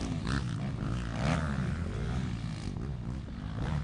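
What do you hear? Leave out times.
Motocross dirt bike engines revving hard as the bikes ride over the dirt track, the engine pitch repeatedly rising and falling as the throttle opens and closes.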